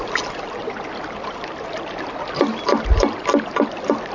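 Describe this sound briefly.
Large forged chef's knife chopping shallots and garlic on a wooden chopping board.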